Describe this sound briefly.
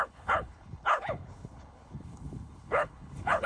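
Dogs barking and yipping in rough play: short, sharp barks in irregular clusters, some in quick pairs.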